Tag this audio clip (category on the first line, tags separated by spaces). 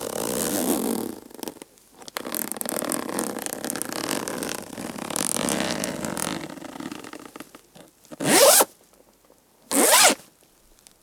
Sound effects > Objects / House appliances
bag clasp closure crack fastening fly suitcase whack zip zipper